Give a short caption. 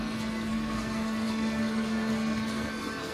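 Hydraulic scrap metal baler's power unit running at idle with a steady, even hum.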